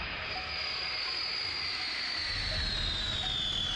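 Boeing WC-135's four jet engines passing low overhead on approach: a steady jet noise with a high turbine whine that drops in pitch over the last second or so as the aircraft goes by.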